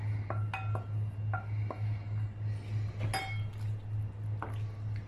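Steel bowl clinking against a clay cooking pot and a wooden spoon scraping and stirring: a series of light knocks, several with short pings, the sharpest about three seconds in, over a steady low hum.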